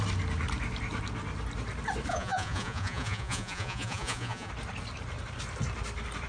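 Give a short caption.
German Shepherd puppies panting and scuffling on a concrete floor, with scattered small clicks.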